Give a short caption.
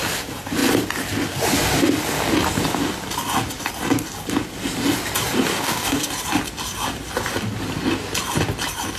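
Close-up biting and chewing of a block of compacted shaved ice, giving irregular crisp crunches throughout.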